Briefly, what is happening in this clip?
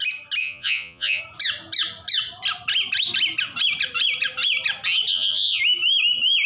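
Chinese hwamei (wambi) singing.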